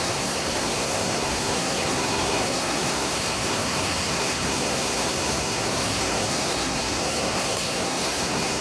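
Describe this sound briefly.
HOMAG CNC woodworking machining center running with a steady, loud rushing noise while its tool head moves over the table.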